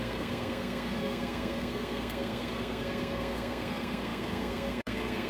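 A steady mechanical hum with a soft hiss, cutting out for an instant about five seconds in.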